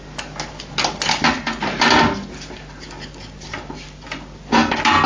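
Irregular clattering and tapping of small hard objects, in two louder spells: one about half a second in, one near the end.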